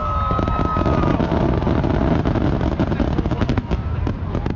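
Aerial firework shells bursting in a fast, uneven run of bangs and crackles over a steady low rumble.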